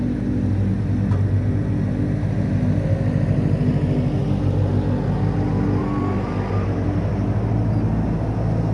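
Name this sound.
boat engine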